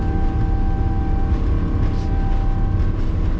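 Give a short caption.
Boeing 777-200ER's twin jet engines heard from inside the cabin, spooling up.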